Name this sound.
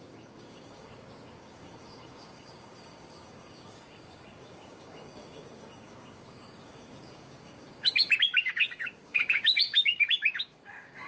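bulbul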